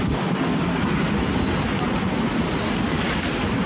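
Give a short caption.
Wind buffeting the microphone in a steady rushing noise.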